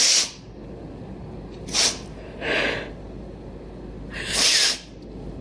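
A woman crying: a sharp sniff right at the start, then further sniffs and breaths about two, three and four-and-a-half seconds in.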